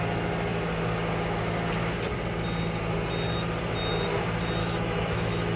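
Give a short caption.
Yanmar EG83Y tractor's diesel engine running steadily under load while pulling a plough through paddy soil.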